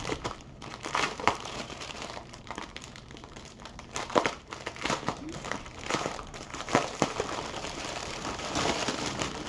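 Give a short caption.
Clear plastic bags crinkling and rustling as hands turn over and pull apart a diamond painting kit's bagged drills and tools, with irregular crackles and small clicks.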